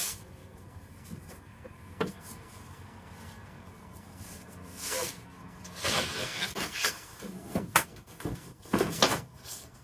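Thin wooden boards being handled and laid on a van floor: scattered knocks as panels are set down, with a stretch of scraping as a sheet is slid into place.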